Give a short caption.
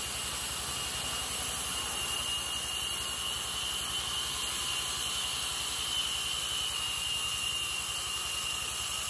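Band sawmill running while its blade rips lengthwise through a long teak beam.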